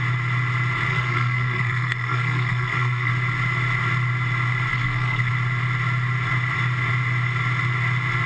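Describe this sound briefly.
Combine harvester running steadily while harvesting corn: a constant engine and machinery drone with a low hum and a steady high whine.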